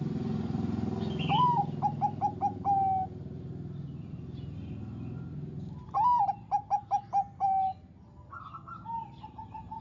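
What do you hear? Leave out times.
Bangkok-type zebra dove (perkutut) singing.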